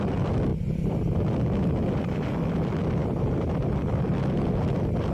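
Wind rushing over the microphone and road noise from a moving vehicle, with a steady low engine hum underneath; a loud, continuous noise, briefly easing about a second in.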